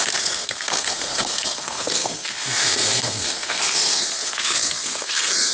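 Hands digging and scooping through wet mud and shallow water, squelching and splashing, with dry bamboo leaves crackling as they are pushed aside. Irregular wet clicks run throughout, with louder surges of splashing about three and four seconds in.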